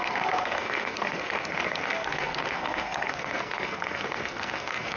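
Audience applauding: dense clapping, with a few cheers rising above it.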